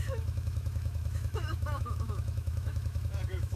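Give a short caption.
Side-by-side UTV engine idling steadily, a low, evenly pulsing running note, with voices calling out over it now and then.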